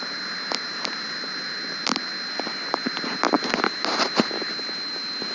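Handling noise on a hand-held camera: scattered sharp clicks and knocks, a quick cluster about one and a half seconds in and several more a second and a half later, over a steady faint high whine and hiss.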